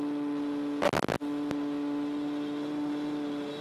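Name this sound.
electric motor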